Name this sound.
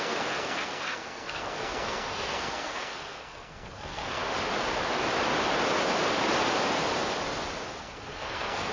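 ocean waves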